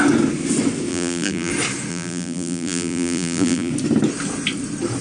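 Electric pottery wheel running with a steady low hum while wet hands rub against a spinning clay cylinder, with a few short scrapes and taps.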